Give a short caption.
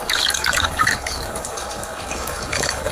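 A hand moving in a shallow plastic tub of water.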